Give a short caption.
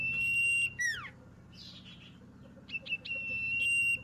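Common iora (cipoh) singing one clear whistled phrase over and over: a few short notes, a long steady whistle.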